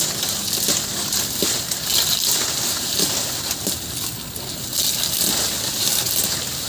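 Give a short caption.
A cow grazing in dense undergrowth: crackly tearing and rustling of grass and palm fronds as it bites and pulls at the leaves, in bursts with quieter spells between.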